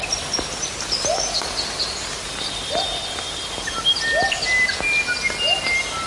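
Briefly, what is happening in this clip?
Birds calling in a natural soundscape.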